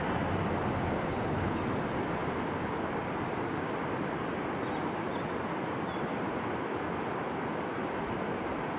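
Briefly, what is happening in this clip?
A steady rushing outdoor noise, with a few faint, short, high chirps scattered through it.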